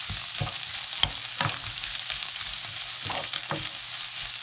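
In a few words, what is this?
stir-frying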